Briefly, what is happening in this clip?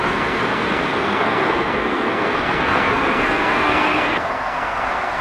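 Jet engines of landing cargo airliners.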